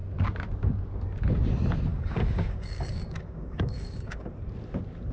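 Fishing reel being cranked while a hooked flounder is fought: a run of mechanical clicking and ratcheting, with two brief rasping bursts about two and a half and three and a half seconds in.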